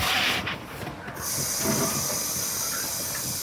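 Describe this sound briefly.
Kitchen faucet running a thin stream of water over an emptied eggshell held above a stainless steel sink.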